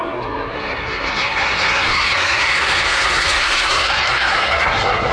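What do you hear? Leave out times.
Radio-controlled MB-339 jet model flying past, its jet whine and rush swelling and fading.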